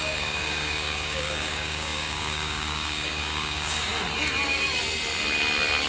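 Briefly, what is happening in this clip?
Electric FlyWing FW450 RC helicopter spooling up.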